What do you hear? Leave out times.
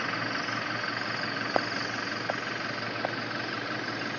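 Steady low hum of distant heavy trucks' engines idling.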